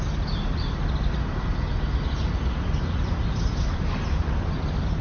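Outdoor ambience: birds chirping over a steady low rumble.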